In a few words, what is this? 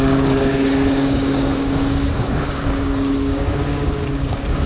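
RC boat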